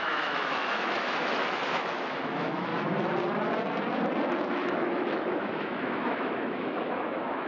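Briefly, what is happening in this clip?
Lockheed Martin F-22 Raptor's twin Pratt & Whitney F119 turbofans in flight.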